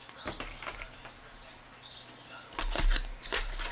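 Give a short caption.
Paper trading cards being handled on a table: scattered soft taps and rustles as a stack of cards is shuffled and set down.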